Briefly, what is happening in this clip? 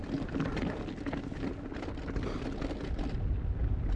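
Mountain bike descending a rough trail: tyres on dirt and rock with constant sharp clatters and rattles over bumps, over a rushing noise.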